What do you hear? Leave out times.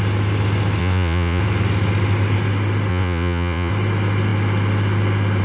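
Eicher 5660 tractor's diesel engine running at raised revs while its hydraulics lift a loaded tipping trailer.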